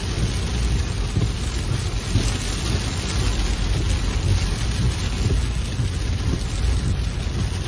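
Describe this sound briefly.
Heavy rain falling hard on a car's roof and windscreen, heard from inside the car, with a steady low rumble underneath.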